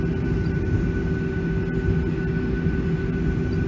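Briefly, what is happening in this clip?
Boeing 737-800's CFM56 jet engines heard from inside the passenger cabin: a steady, unchanging drone and rush with a constant hum.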